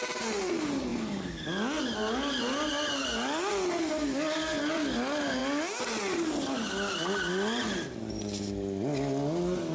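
A high-revving engine of a stunt vehicle, revved up and down over and over, about twice a second at its quickest. About seven and a half seconds in it drops to a lower, steadier running note, then begins to rise again near the end.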